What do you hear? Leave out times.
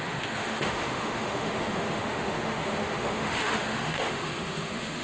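Electric sump pump running steadily in its pit, pumping the water out, with a few light knocks.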